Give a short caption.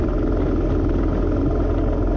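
Royal Enfield motorcycle engine running steadily under way, heard from on board. Its pitch rises and falls a little through the bends, over a steady low wind rumble on the microphone.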